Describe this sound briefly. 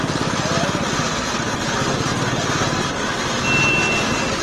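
Busy street ambience.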